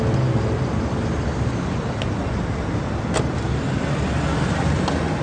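Street traffic with a car driving by, its engine and tyres a steady low rumble, and a few brief sharp clicks near the middle.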